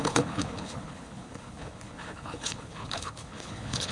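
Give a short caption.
A small dog gnawing and tugging at a dry driftwood log: scattered sharp clicks and scrapes of teeth on wood, over a low background rumble.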